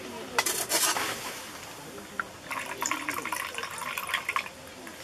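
Alcohol fuel poured from a small bottle into a Trangia spirit burner in a folding metal stove, trickling for a couple of seconds from about two and a half seconds in. It follows a brief clatter of handling about half a second in.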